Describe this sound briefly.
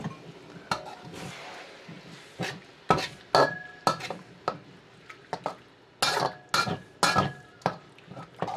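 Juice sizzling as it hits a hot steel wok.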